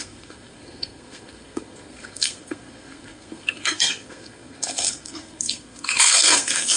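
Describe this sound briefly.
Close-miked eating: a person chewing siomay fish dumplings and fresh cucumber.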